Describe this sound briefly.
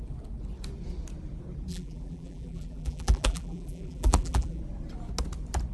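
Typing on a computer keyboard: a few scattered keystrokes.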